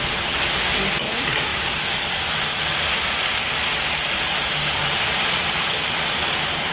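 Pork and vegetables sizzling in a wok while a metal spatula stirs them, with a few light clicks of the spatula against the pan about one and a half seconds in and again near the end.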